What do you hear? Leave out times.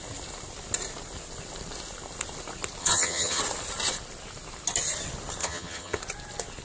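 Flat metal spatula stirring and scraping rohu fish pieces frying in masala in a metal kadai, over a faint steady sizzle.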